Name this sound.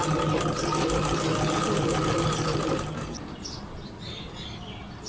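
sewing machine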